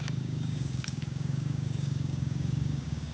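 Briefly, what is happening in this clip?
Stainless steel flask being opened with a few sharp clicks.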